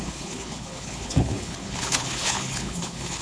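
A single thump about a second in, over a steady low hum, followed by soft rustling of a brown paper sandwich bag being handled.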